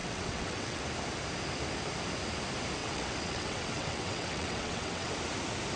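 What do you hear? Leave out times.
Jaguaribe River rushing fast through flooded brush below an overflowing dam spillway.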